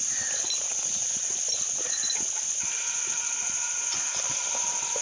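Gram-flour-battered okra bajji deep-frying in hot oil, a steady sizzle with fine crackling as the pieces are dropped in. Crickets chirp in a constant high band behind it.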